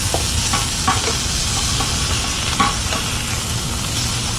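Mangrove snapper fillets sizzling in hot oil in a frying pan, with a metal spatula scraping and knocking against the pan a few times as the fillets are turned.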